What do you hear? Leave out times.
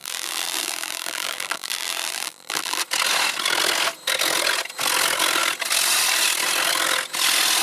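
Turning tool cutting a spinning Leylandii (conifer) log on a wood lathe: a run of short cuts broken by brief gaps.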